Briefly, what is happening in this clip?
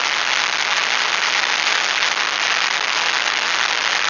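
Radio-controlled FPV plane in flight: a steady rushing noise of airflow and propeller.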